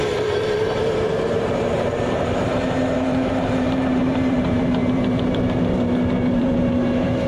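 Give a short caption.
M1 Abrams tank's gas turbine engine running as the tank drives past, a whine with several tones sliding up and down in pitch over the clank and rumble of its tracks.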